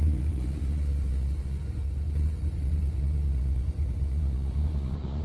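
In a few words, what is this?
motorcycle engine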